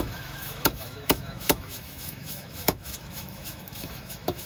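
Heavy knife chopping fish on a wooden chopping block: about six sharp knocks, four close together in the first two seconds, then two more spaced further apart.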